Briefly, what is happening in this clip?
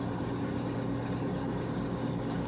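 Steady hum of a bathroom exhaust fan running.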